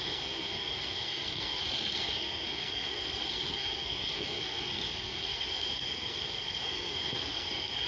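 Night insect chorus, a continuous high-pitched steady trill, over a low steady rushing background.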